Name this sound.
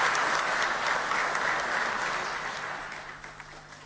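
audience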